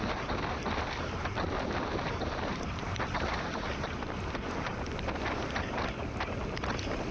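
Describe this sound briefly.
Wind rushing over the microphone of a motorcycle-mounted camera at road speed: a loud, steady buffeting rush, with a low rumble from the bike under it.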